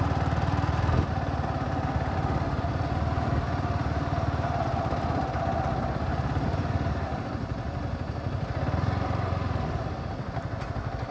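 Yamaha R15's single-cylinder engine running at low revs as the motorcycle is ridden slowly, with a fast, even firing pulse; it eases off and gets a little quieter near the end as the bike slows.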